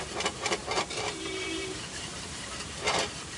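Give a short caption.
Egg rice stir-frying in a heavy black pan over a gas flame.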